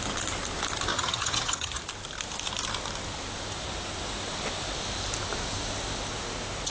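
Chalk scratching and tapping on asphalt in quick, dense strokes as letters are written on the street. The strokes come in a busy patch at the start and again about six and a half seconds in, with a quieter stretch between.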